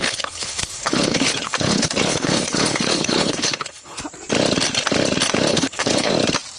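Small gas chainsaw being pull-started on the ground, its engine catching in three short bursts and dying between them, a saw that is hard to start.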